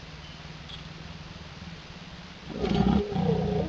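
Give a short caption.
Leopards growling during mating.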